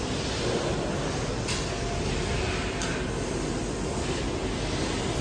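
Laser pipe cutting machine cutting holes in a large steel pipe: the cutting head's gas jet hisses in spells of a second or so, each starting sharply, over a steady hum of machinery and fans.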